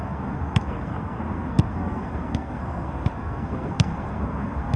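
A football being kicked and juggled between players, each touch a short sharp knock, six of them about once a second, over a steady low background rumble.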